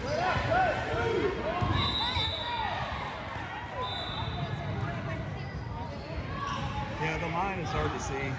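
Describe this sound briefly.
Basketball game in a large gym: a ball being dribbled on the hardwood court, with players and spectators calling out throughout.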